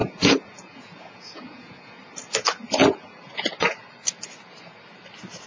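Scattered light knocks and taps as a chipboard box and tools are handled and set down on a cutting mat. They come in small clusters: a couple at the start, a few about two and a half seconds in, and a few more around three and a half seconds in.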